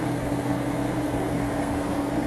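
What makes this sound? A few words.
machine hum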